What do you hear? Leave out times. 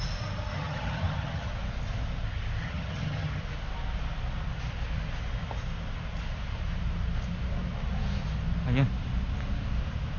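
Steady low rumble of an enclosed multi-storey car park, heard through a camera carried on foot.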